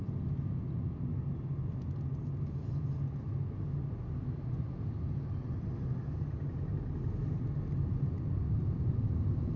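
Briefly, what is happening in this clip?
Car driving on a town road, heard from inside the cabin: a steady engine and tyre rumble with no break in pace.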